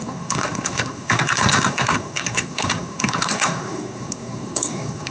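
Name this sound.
computer keyboard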